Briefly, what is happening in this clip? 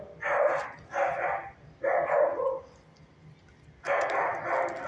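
Dog barking in a shelter kennel: about nine short, loud barks in irregular groups.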